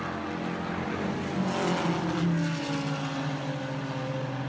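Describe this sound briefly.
Race car engines at a circuit.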